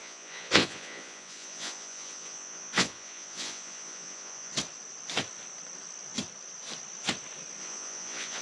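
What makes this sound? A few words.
hoe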